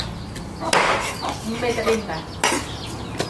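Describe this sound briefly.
Meat cleaver chopping through a snake's body onto a wooden chopping block.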